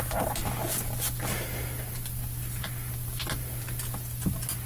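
Scattered light clicks and taps of fingers and fingernails on the clear acrylic door of a MISTI stamp positioner as a clear photopolymer stamp is placed, over a faint steady hum.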